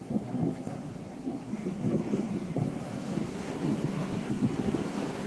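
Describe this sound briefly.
Ocean surf breaking and washing ashore as a steady rush, with wind buffeting the microphone in low gusts.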